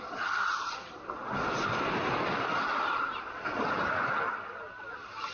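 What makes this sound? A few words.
waves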